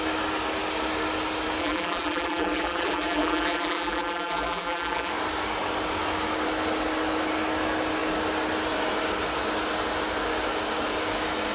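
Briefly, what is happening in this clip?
Prife iTeraCare health blower, a handheld hair-dryer-like device, running steadily: an even rush of air from its fan with a constant low hum.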